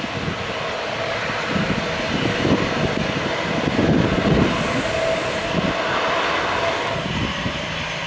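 Jet engines of a taxiing Boeing 737-800 (CFM56-7B turbofans) running at low taxi power: a steady whine over a continuous rushing noise.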